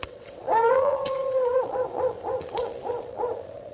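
A few sharp clicks, then a long howling cry that swoops up, holds for about a second, and breaks into a run of about six short wavering pulses before it fades.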